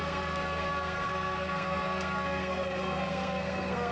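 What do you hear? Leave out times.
Large mobile crane's engine and hydraulics working as it swings a precast concrete culvert section: a steady low hum under a whine of several tones.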